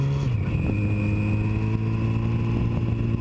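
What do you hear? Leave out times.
Motorcycle engine running at road speed.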